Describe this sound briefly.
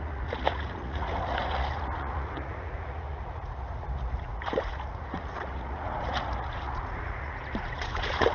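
A hooked brown trout splashing in shallow water as it is reeled in.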